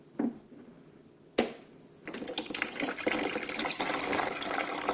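Screwdriver working the drain plug on a Bonaire Maxicool portable evaporative air cooler's water tank, with a sharp click about one and a half seconds in. About two seconds in, water starts pouring steadily from the drain into a plastic bucket.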